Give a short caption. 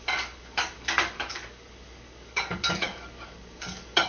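Metal spoon clinking and tapping against dishes as ssamjang is spooned out: about a dozen short, sharp clinks at irregular intervals.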